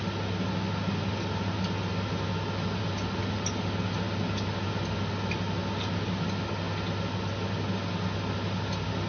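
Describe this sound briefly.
A steady, even hum like a fan or motor running, with scattered faint light ticks over it.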